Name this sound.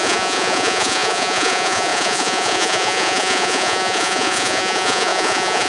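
shop vacuum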